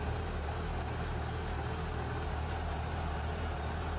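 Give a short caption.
Kubota DC-93 combine harvester's diesel engine running steadily during a test run, a loud even drone with no change in speed.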